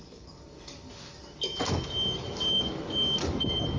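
London Overground Class 378 train's sliding passenger doors opening: a sudden clunk about one and a half seconds in, then the high door beeps repeating about twice a second, with a few knocks.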